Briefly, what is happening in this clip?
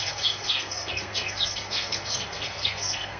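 Sparrows (Eurasian tree sparrows) chirping busily over a steady hiss of analog-TV static.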